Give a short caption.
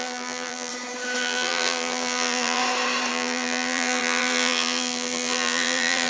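Electric motor of a homemade PET-bottle filament puller running with a constant hum, turning its 3D-printed plastic gears, with a shifting whir from the gearing above the hum.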